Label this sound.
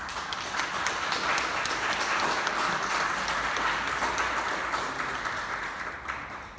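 audience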